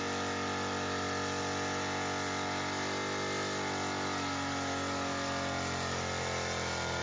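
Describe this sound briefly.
Full-size Ford Bronco's engine held at high revs through a burnout while the rear tyres spin and smoke.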